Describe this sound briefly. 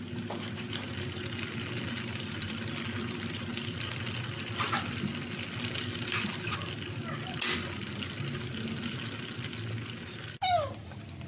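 Thick curry simmering and bubbling in a pot on the stove.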